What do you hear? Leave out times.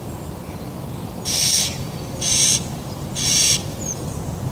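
A cat hissing in about eight short breathy bursts at irregular intervals, with faint bird chirps in between.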